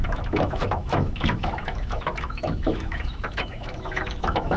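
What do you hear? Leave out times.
Lake water splashing and dripping in many small irregular splashes as a pool-noodle float and its wet line are hauled out of the water into a small boat, over a steady low wind rumble on the microphone.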